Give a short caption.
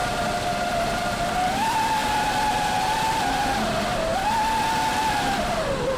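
The brushless motors and propellers of an FPV racing quadcopter (Emax RS2205 2600KV motors, DAL 5040 three-blade props) whining in flight. The pitch wanders up and down with the throttle.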